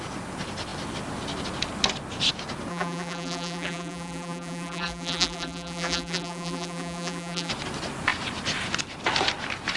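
Pens scratching on paper in short, irregular strokes, more of them in the second half, over a steady low room hum.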